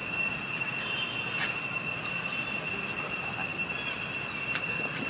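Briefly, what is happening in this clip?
Steady high-pitched drone of insects in chorus, with a few faint ticks.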